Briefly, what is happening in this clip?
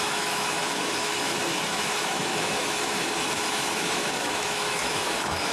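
1995 Numatic Basil NB200 tub vacuum cleaner running steadily while its floor tool is worked over carpet: a steady motor whine over the rush of air.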